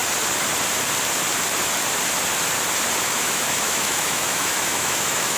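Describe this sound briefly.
Heavy rain pouring steadily: a dense, even hiss of downpour that does not let up.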